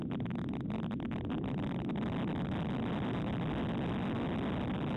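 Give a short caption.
Off-road motorcycle engine running steadily and loudly as the bike is ridden along a snowy trail, close to the microphone.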